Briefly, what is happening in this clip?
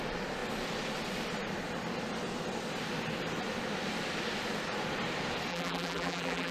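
USAF CV-22 Osprey tiltrotor running steadily, an even turbine noise that holds level throughout.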